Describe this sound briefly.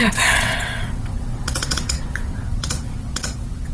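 Computer keyboard keys clicking as a line of text is typed, in irregular runs of keystrokes with short pauses between words.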